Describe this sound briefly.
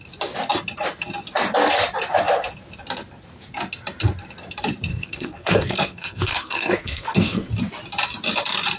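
Irregular clicks, snips and rustles of electrical cable wires being handled and trimmed with diagonal side cutters at a plastic electrical box.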